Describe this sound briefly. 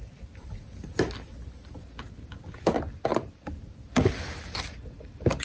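A cat licking at a small plastic treat dish and nudging it across a carpet: faint scattered clicks and taps.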